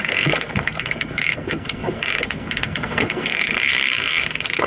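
Steady hiss with scattered small knocks and clicks of gear being handled aboard a boat, and one sharper click near the end.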